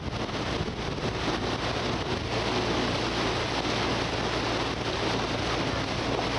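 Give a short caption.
Steady drone of a passenger motor ship's engine, with wind noise on the microphone and rushing seawater.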